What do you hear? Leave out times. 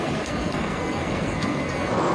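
Shallow, fast stream rushing over rocks, recorded just above the water surface.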